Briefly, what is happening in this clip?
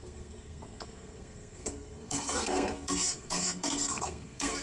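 Metal spatula scraping and clattering against a metal kadai as mutton pieces are stirred and fried in spiced oil.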